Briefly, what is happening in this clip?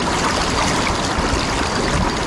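Shallow river current running over a stony riffle.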